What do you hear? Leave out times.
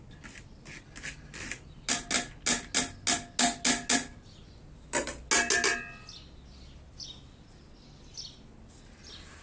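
Runs of quick, sharp taps and clinks against a steel cooking pot as rice is handled, in three short bursts; the last ends with a brief metallic ring.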